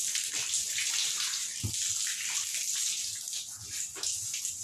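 Running water, a steady hiss that thins out over the last couple of seconds, with a dull knock about two seconds in.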